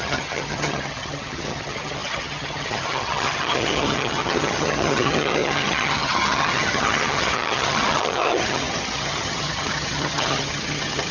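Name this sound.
snow shovel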